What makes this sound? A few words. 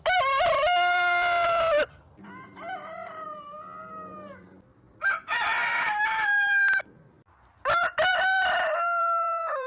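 rooster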